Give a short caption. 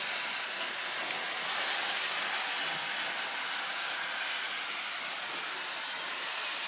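Heavy rain pouring down.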